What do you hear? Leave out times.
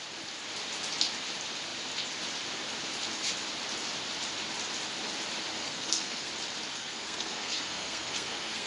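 Steady rain falling onto a flooded paved yard, with scattered sharp taps of drops striking close by.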